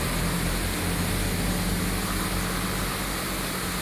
陽金公路, Taiwan - Cicadas and Stream
Cicadas and Stream, Traffic Sound
Sony PCM D50 (soundmap 20120711-50 )
New Taipei City, Taiwan